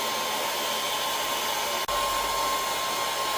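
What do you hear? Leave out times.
Longer B1 30W diode laser engraver running while it engraves stone: a steady airy whirr of its fans and air flow with a thin, steady whine. There are two brief dropouts, and the whine is missing between them.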